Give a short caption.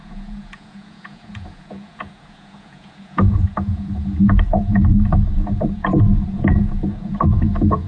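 Small knocks and taps on a fishing paddleboard with water lapping against its hull.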